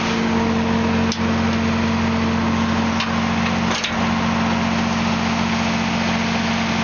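Vermeer BC 2000 brush chipper's engine running at a steady speed, with two brief knocks about a second in and about three and a half seconds in.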